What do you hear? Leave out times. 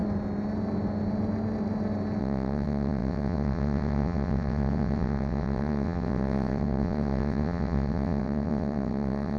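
Multirotor drone's motors and propellers buzzing loudly at a steady pitch, picked up close by the onboard camera's microphone as the drone climbs.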